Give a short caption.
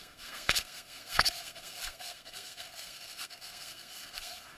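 The dog's fur rubbing and brushing against a body-mounted action camera as the dog moves, with three sharp knocks as the camera jostles.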